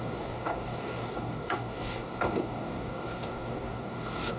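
Handwork along an aluminum straightedge on heavy fabric: a few short scraping rubs and several light clicks and taps, over a steady low hum.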